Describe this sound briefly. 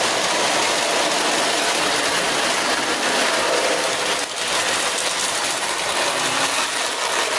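Model train layout running: a steady mechanical whirring and rattling of a toy train and its motor on metal track, unbroken throughout.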